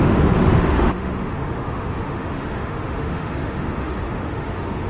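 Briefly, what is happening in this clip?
Buses running and pulling through a bus station forecourt, with a steady background of engine and traffic noise.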